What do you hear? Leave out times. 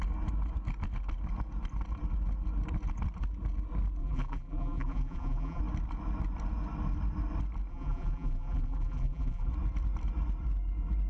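Wind buffeting an action camera's microphone as a mountain bike rides along a rough road and dirt track, with the bike rattling and knocking over bumps.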